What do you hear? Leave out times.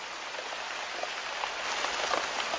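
Rain falling.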